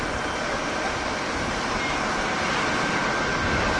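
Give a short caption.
Airbus A330 jet airliner's engines at takeoff thrust as it climbs away: a continuous noisy rumble, with gusts of strong wind buffeting the microphone.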